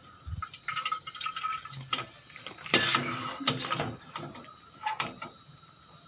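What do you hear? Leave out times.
A pappadam deep-frying in hot oil in an aluminium kadai.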